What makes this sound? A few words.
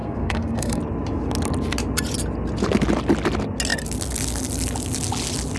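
pouring liquid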